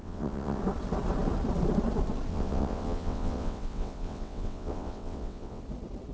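Thunderstorm on the soundtrack: steady rain with thunder, fading out near the end into silence.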